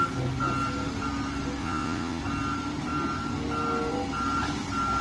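Volvo EW wheeled excavator's warning alarm beeping steadily, about two short beeps a second, over its diesel engine running as it moves through mud.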